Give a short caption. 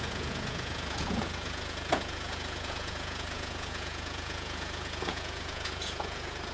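Minivan engine idling steadily, with a few light knocks and clicks.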